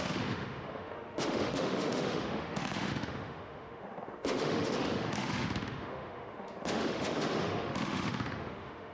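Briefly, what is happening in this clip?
Funke 'The Wall' firework fan cake firing.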